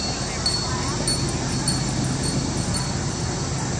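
Insects chirping outdoors: a steady high-pitched chorus, with a sharper short chirp repeating about every half second that fades out about two and a half seconds in.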